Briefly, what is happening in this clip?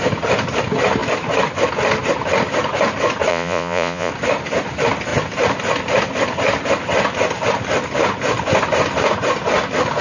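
Bull-driven gear toka (flywheel chaff cutter) running, its blades chopping green fodder in a fast, even rhythm of cuts.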